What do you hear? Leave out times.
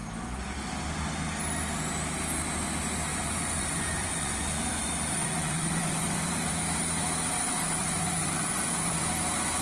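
Class 158 diesel multiple unit accelerating away from a station stop, its underfloor diesel engines droning under power.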